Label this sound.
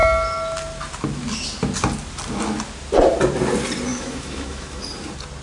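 handling noise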